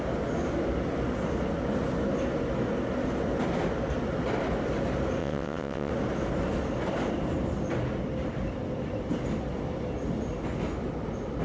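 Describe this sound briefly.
Soviet-built Em-series (81-501/502/503) metro train accelerating away from a station.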